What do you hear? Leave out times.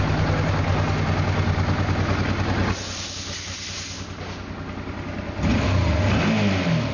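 Honda NT700V Deauville's 680 cc V-twin idling steadily.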